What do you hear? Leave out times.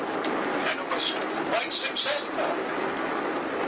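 Steady road and engine noise inside a moving car, heard through a home audio recording, with a faint voice murmuring briefly a couple of times.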